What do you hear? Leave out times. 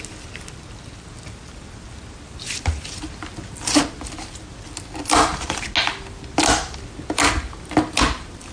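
Hands pressing, folding and squeezing slime.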